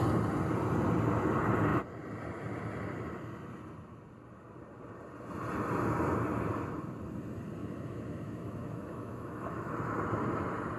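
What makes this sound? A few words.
waves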